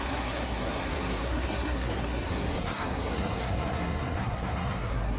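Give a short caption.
Freight train's autorack cars rolling past on the rails, a loud steady rumble of wheels and car bodies as the rear of the train clears.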